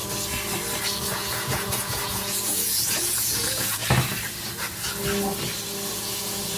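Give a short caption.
Handheld shower head spraying water onto a wet dog's coat as it is rinsed, a steady hiss.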